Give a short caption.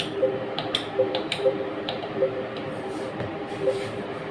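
Hyosung ATM keypad being pressed: about a dozen quick key presses, each a short click or beep, while an amount is keyed in, over a steady low hum.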